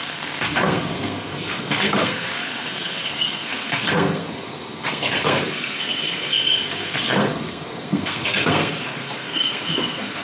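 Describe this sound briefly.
Vertical form-fill-seal pouch packing machine running, filling 500 g detergent powder pouches at about 18 a minute.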